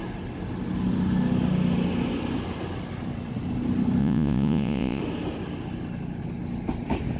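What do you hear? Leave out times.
CrossCountry Voyager diesel multiple unit running past along the platform.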